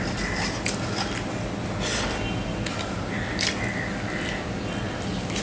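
Eating by hand: fingers squishing and mixing rice with egg and onion fry on a steel plate, and open-mouthed chewing, with a few short wet smacks spread through.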